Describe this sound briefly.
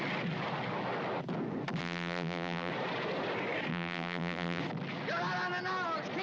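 War-film battle soundtrack: a continuous barrage of artillery shell explosions and gunfire, with tank guns firing.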